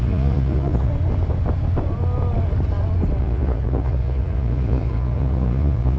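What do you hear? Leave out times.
Harley-Davidson Ultra Limited's V-twin engine running steadily as the motorcycle rides at low street speed, with wind buffeting the microphone.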